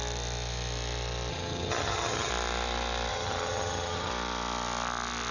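Electric straight-knife cloth cutting machine running steadily as its blade is pushed through a paper pattern and stacked fabric. It makes an even motor hum that grows brighter about two seconds in.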